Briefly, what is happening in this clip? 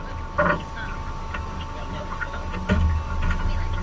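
A few scattered knocks and clicks, about three in all, over a faint steady hum.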